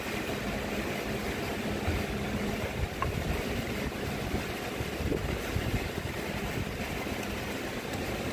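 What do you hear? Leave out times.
Steady rushing of shop fans with a faint low hum, with a few light knocks of wood being handled.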